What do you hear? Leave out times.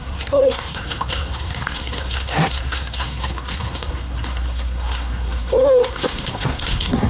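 Small animal splashing and pawing in a shallow plastic tray of water: a steady run of small splashes and drips, with a few louder splashes later on.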